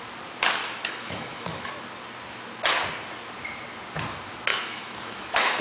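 Badminton rally: rackets striking the shuttlecock with sharp, echoing cracks, three loud hits a little over two seconds apart and lighter taps and footfalls on the court between them, in a large gym hall.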